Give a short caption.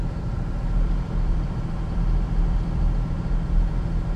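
Caterpillar 3126B inline-six diesel of an M1078A1 LMTV military truck, heard from inside the cab, pulling away and accelerating.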